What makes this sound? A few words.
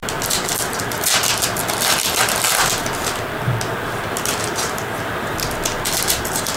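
card pack wrapper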